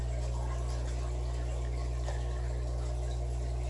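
Aquarium power filters running: a steady low electrical hum with a faint, even trickle of water.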